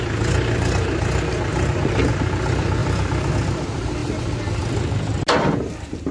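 A vehicle engine idling steadily with a low hum, faint voices around it. The sound breaks off abruptly near the end.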